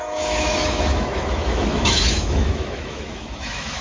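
Freight train of hopper cars rolling past close by: a low rumble of steel wheels on the rails under a rushing hiss that swells and falls as the cars go by, loudest about two seconds in. A thin wheel squeal fades out within the first second.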